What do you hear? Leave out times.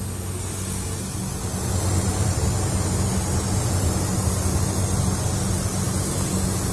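Air-fed paint spray gun hissing as paint is sprayed, over the steady low hum of the paint booth's air system.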